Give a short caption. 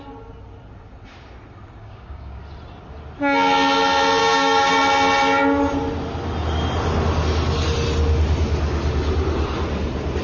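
WDP4D diesel locomotive sounding its multi-note horn.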